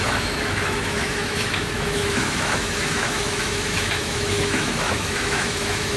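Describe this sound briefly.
Automatic band saw cutting machine for tissue paper rolls running: a steady mechanical hiss with a constant hum tone and scattered clicks.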